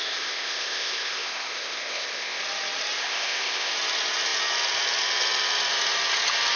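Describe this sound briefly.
Electric motors of a radio-controlled tracked snowblower running, whining steadily as the blower throws snow, the pitch rising and falling with the load.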